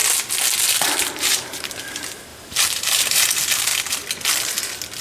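Crinkly baby toy being rustled and shaken, a quick run of crinkling with a short pause near the middle.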